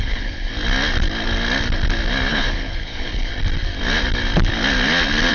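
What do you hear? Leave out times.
Kawasaki KX250F dirt bike's single-cylinder four-stroke engine, heard from the rider's helmet.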